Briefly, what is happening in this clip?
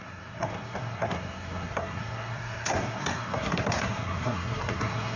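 Plastic radiator fan shroud being unclipped and pulled free by hand: a string of sharp plastic clicks and knocks.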